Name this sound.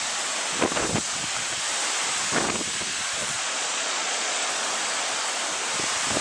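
wind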